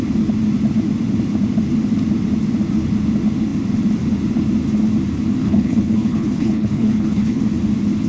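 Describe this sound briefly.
Steady low drone of an airliner's engines and cabin noise heard from inside the cabin while the aircraft taxis, the engines near idle with no change in power.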